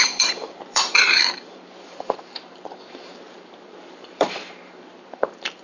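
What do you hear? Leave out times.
Metal spoon clinking and scraping against a ceramic cereal bowl.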